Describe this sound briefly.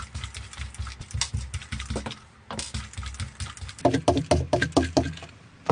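Packing and handling noises: bubble wrap and plastic wrap crinkling in a cardboard box.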